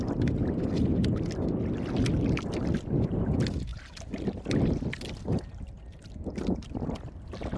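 Water and wind rushing around a small outrigger boat drifting at sea, a steady low rush that drops away about three and a half seconds in. It leaves short clicks and rustles of hands winding fishing line onto a small plastic float.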